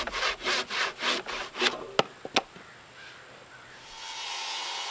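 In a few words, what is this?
handsaw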